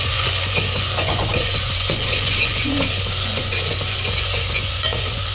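Chopped onions and cumin seeds sizzling as they fry in the base of a pressure cooker, stirred with a metal spoon that scrapes and clicks against the pan now and then.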